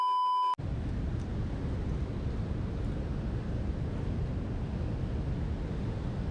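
A censor bleep: a loud, steady high beep for about the first second, cutting off abruptly. After it, a steady low rushing noise of wind buffeting the microphone.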